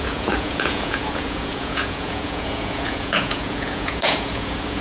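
Sharp plastic clicks and snaps as a phone is pressed into a thick impact-resistant phone case, a few scattered clicks with the loudest snap about three and a half seconds in.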